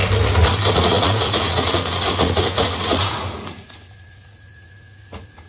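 Amazing Bullet personal blender motor running, blending milk with dates and ice cubes; it starts abruptly and stops after about three and a half seconds. A single light knock follows near the end.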